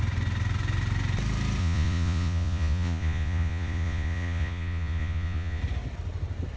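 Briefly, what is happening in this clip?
An engine running steadily close by, with a deep pulsing rumble and a faint steady high whine.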